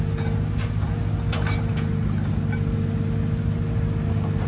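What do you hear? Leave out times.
Forestry forwarder's diesel engine running steadily as its hydraulic crane swings and grips logs.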